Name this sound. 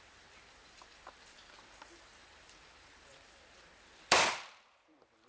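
gunshot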